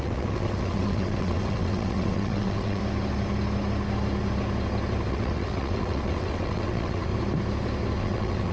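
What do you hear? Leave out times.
Caterpillar C13 diesel engine and ZF Ecomat six-speed automatic transmission of a NABI 40-SFW transit bus, heard from the back seat.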